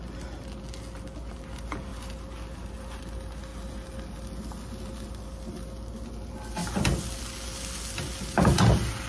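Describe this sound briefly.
A quesadilla sizzling in a stainless steel skillet.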